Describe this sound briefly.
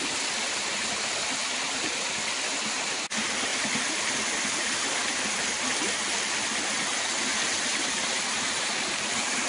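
Spring water spilling from a pipe outlet down a rock face into a creek as a small waterfall.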